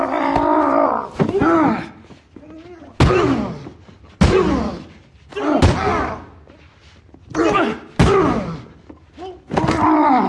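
Two men in a fistfight: a series of sharp punch impacts, a second or two apart, among strained grunts and pained groans.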